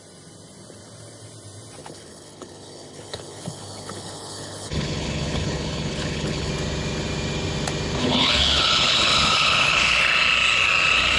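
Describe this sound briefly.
Dual-action polisher buffing a truck's painted fender, its motor whining steadily and wavering in pitch.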